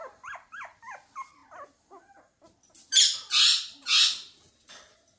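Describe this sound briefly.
Puppy whimpering in a rapid string of short, high cries that fall in pitch.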